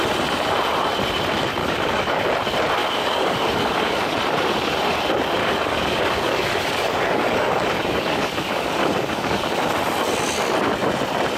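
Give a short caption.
Motorcycle riding noise: a steady mix of engine and road noise at cruising speed, with a thin steady high tone on top.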